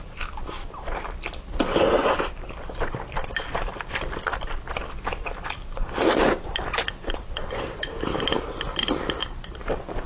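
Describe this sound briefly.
Close-miked eating of glass noodles: chewing and crunching mouth sounds with many small clicks, and about four louder slurps spread through the clip.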